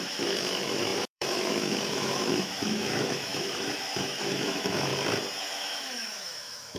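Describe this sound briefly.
Electric hand mixer running.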